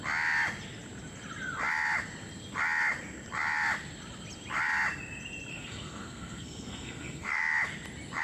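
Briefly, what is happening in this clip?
A crow cawing.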